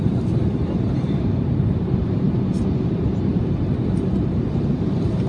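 Steady low rumble of a passenger airliner's cabin in flight: engine and airflow noise heard from inside the cabin.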